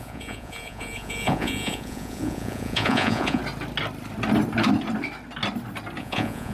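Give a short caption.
Caterpillar E120 hydraulic excavator's diesel engine running steadily.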